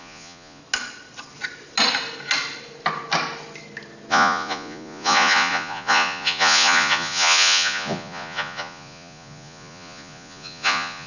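Metal clinks and knocks of an adjustable spanner working the alternator's mounting bolt on a Perkins tractor engine, as the alternator is loosened to slacken the fan belt. A short rasping scrape comes about six and a half seconds in, and the clinks die away soon after.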